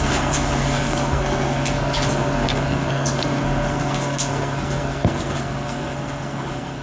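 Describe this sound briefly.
A steady low room hum with faint scattered clicks and rustles from Akita puppies shifting against each other on their bedding.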